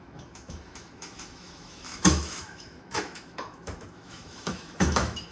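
Scattered sharp clicks and knocks of luxury vinyl plank flooring being handled and set down on the floor, the two loudest about two seconds in and near the end.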